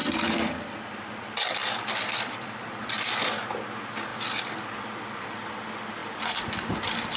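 Kitten's paws tapping and scrabbling on a wooden peek-a-boo toy box as it fishes for the balls inside, the balls knocking and rattling against the wood: scattered sharp clicks, coming thicker near the end.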